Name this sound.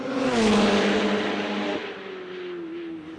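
race car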